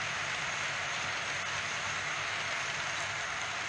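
OO gauge model train of bogie wagons rolling along the track: a steady rumble and whirr of small metal wheels on rails.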